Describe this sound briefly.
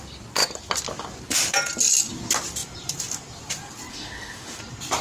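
Metal hand tools clinking and being set down on a concrete floor: scattered sharp clinks.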